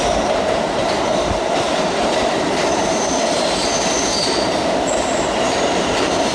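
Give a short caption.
New York City subway train rolling into the station past the platform, a loud steady rumble of steel wheels on rail with some clacking.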